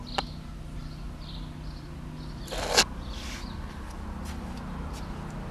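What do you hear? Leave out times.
Steady low mechanical hum made of several fixed low tones, with faint, repeated bird chirps.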